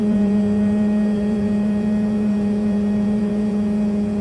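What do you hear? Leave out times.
A woman humming one steady low note through closed lips: the long out-breath of Bhramari (humming bee breath), meant to send vibration through the body.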